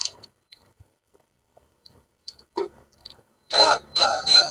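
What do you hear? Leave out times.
Power drill with a screwdriver bit driving a screw into a microwave oven's sheet-metal chassis: a few faint clicks.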